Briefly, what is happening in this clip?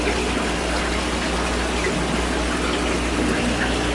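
Steady bubbling and gushing of aquarium water from air stones, over a low steady hum from the tank's equipment.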